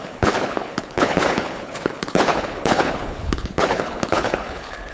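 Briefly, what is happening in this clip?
Category 2 consumer firework pots (Lesli Royal Class Royal Redhead) firing in a chain.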